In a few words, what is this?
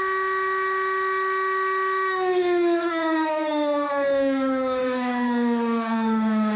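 siren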